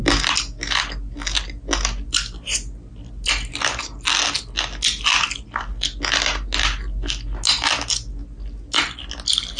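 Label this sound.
chewing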